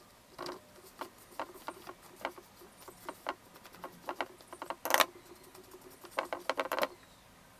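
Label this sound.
paper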